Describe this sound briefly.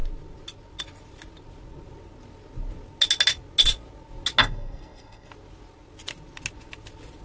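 Light clicks and taps of kitchen utensils against a plastic mixing jug as salt and vanilla sugar are added to milk and egg. The clicks are scattered.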